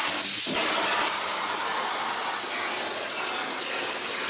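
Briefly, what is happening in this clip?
CNC plasma torch cutting steel plate.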